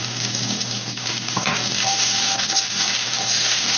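Cauliflower florets sizzling in hot olive oil in a nonstick frying pan as they brown, a steady fine hiss with two light clicks of the pan, one about half a second in and one about a second in.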